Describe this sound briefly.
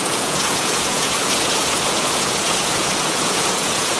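Steady rain falling: an even, unbroken hiss of many drops, more hiss than rumble.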